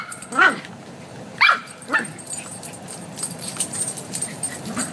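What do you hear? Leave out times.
Small dogs play-fighting: light clicking and jingling.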